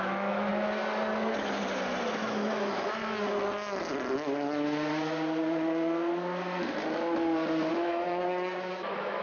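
A Ford Fiesta rally car's engine at high revs. The note drops sharply about three and a half seconds in as the car brakes and shifts down for a bend. It then climbs again as the car accelerates out through the gears, with another gear change about six and a half seconds in.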